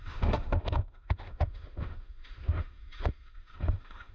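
Footsteps crunching and knocking over loose rocks and pebbles, about two uneven steps a second.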